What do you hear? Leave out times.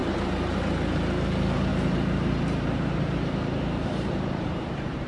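Audi A6 TDI diesel engine idling steadily, with a few faint ticks.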